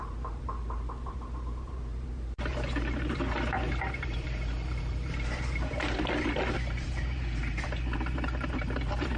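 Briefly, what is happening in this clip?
Shower water running steadily in a small bathroom over a low hum, with a few bumps and knocks along the way.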